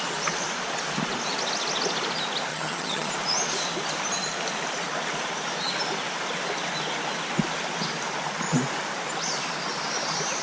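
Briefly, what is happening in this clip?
Small creek running over rocks in a steady, even rush of water.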